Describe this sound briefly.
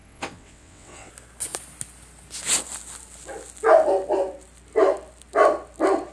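A dog barking.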